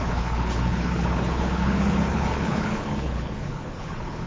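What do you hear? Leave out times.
City bus engine and road noise heard from inside the cabin as the bus drives on and picks up speed.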